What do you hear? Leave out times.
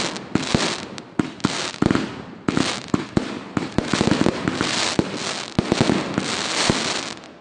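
Fireworks display.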